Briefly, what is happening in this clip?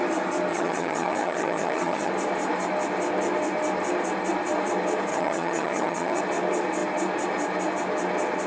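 Sieg SC4 bench lathe running at 300 RPM on fine power feed while a between-centres boring bar cuts the inside of a cylinder sleeve: a steady hum and whirr with a faint regular pulse. There is no chatter, so the cut is running smoothly.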